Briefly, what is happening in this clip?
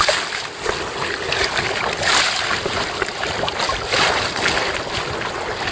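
Wind rushing over the microphone and water washing against the hull of a small sailboat under way. It is uneven.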